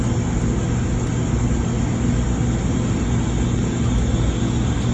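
Steady low rumble and hum with an even hiss over it, continuous and without distinct events.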